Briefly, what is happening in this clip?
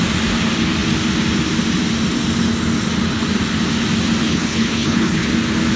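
Skid steer's diesel engine running steadily as the machine carries logs in its grapple.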